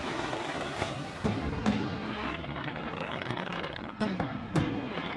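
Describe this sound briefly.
Aerial fireworks shells bursting.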